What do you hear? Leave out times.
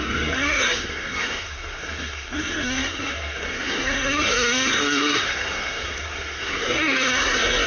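1995 Honda CR250R single-cylinder two-stroke dirt bike with full Pro Circuit pipes being ridden hard. The engine revs up and falls back again and again, its pitch rising with each burst of throttle.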